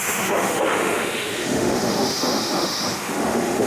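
Self-serve car wash high-pressure wand spraying water onto a car: a steady hiss of spray.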